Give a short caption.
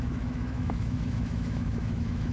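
Steady engine drone and road noise from inside a pickup truck's cab while driving, the engine note shifting a few times as speed changes.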